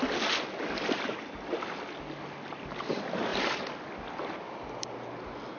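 Shallow river water rushing and splashing over a rocky bed, rising and falling in surges about every second, with wind buffeting the microphone.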